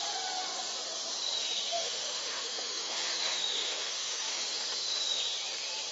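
Tropical forest ambience: a steady high insect drone, with a short high note repeating about every second and a half.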